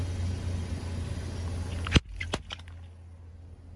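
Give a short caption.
A car tyre rolling over and crushing small skull-shaped shot cups: a loud crack as they give way.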